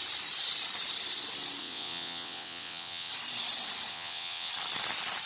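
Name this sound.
steam cleaner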